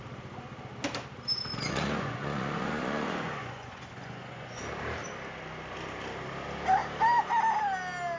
Ln., Sec., Lixing Rd., Sanchong Dist., New Taipei City - Morning market
In the Market, Chicken sounds
Sony Hi-MD MZ-RH1 +Sony ECM-MS907